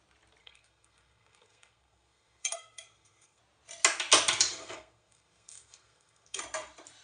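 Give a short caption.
Stainless-steel saucepan and metal tea strainer clinking and clattering on a stone counter as they are handled and put down after straining tea into a cup.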